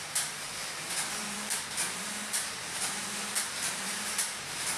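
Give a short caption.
Computerized flat knitting machine running while it knits a shoe upper.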